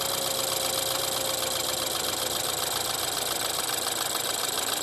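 BMW N20 2.0-litre turbocharged four-cylinder direct-injection engine idling just after starting, with a steady, rapid ticking of injection noise. It sounds loud and rough because the foam noise-insulation cover is off the top of the engine; this is normal for the engine, not a fault with the newly fitted injectors. A faint thin whine fades out about halfway through.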